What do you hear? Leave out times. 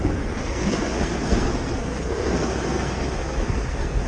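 Small sea waves washing and lapping against rocks, a steady wash that swells a little now and then.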